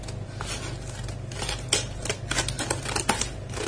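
Scissors cutting through a stiff clear plastic blister pack, with a run of irregular sharp snips and plastic crackles.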